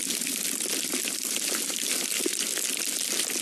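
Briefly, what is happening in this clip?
Falling snow pattering steadily: a dense, even hiss made of many fine ticks.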